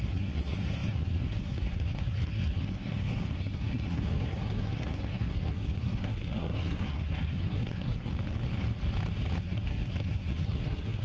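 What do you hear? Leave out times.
Dozens of motorcycles, many of them Harley-Davidson V-twin cruisers, riding slowly past together in a procession: a dense, steady, low engine sound.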